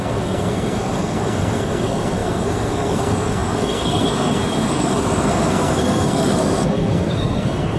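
Hot sizzler plate hissing and sizzling loudly and steadily under a cheese-topped fried-rice dish; it cuts off abruptly about six and a half seconds in, giving way to duller street noise.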